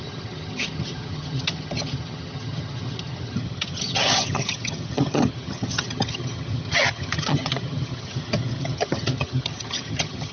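Metal zipper on a leather bag panel being run open and shut by hand: a short zipping run about three and a half seconds in and another about six and a half seconds in, with small clicks from the pull tab and the handled leather. A low steady hum lies underneath.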